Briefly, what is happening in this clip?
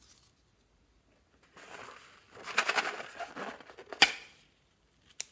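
Small rubber balloons being torn open and crumpled in the hands, a crinkly rubber rustle that swells in two louder spells, with several sharp snaps.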